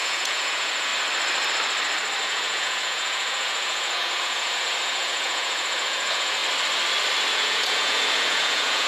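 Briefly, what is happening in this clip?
KiHa 40-series diesel railcar idling while it stands at the platform, a steady engine hum under a hiss.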